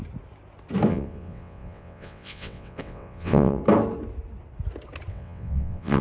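Split firewood logs being thrown into a vehicle, knocking against each other with several hollow wooden clonks, two of them in quick succession midway, and a few sharper clicks.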